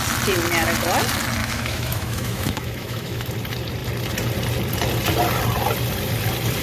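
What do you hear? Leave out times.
Vegetables sizzling as they fry in a pan on a gas stove, with a utensil stirring them and now and then clicking against the pan. A steady low hum runs underneath.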